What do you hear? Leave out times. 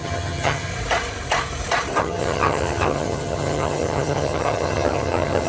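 Oxy-fuel cutting torch hissing as its flame cuts through a steel truck chassis rail, swelling louder several times.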